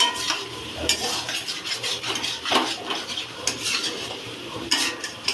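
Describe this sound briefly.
Metal spatula scraping and clinking against a metal kadai as potato and pointed gourd pieces are stir-fried in oil and spice paste, with frying sizzle underneath. The scrapes and knocks come irregularly throughout.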